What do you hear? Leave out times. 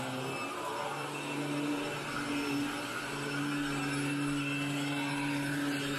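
Upright vacuum cleaner running steadily as it is pushed over carpet, pre-vacuuming to lift dry soil before cleaning.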